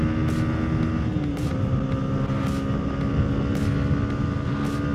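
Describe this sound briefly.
Yamaha TFX 150's single-cylinder engine pulling steadily at road speed, its pitch rising slowly.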